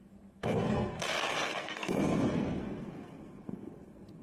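Reloadable aerial firework shells from the Super Fireworks 'Release the Kraken' kit going off: two loud bangs about a second and a half apart, the first just after half a second in. The sound dies away over the next couple of seconds.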